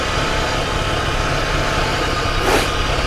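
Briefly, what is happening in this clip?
Aprilia 125cc dirt bike's single-cylinder engine running at low road speed over gravel, heard with wind on the helmet microphone.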